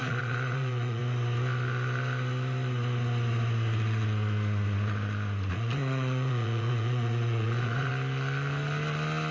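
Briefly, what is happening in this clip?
Small mini moto motorcycle engine running hard under load. Its note drops sharply and climbs back several times.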